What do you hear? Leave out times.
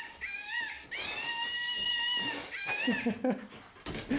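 Siberian husky vocalizing in play: two long, steady high-pitched howling whines.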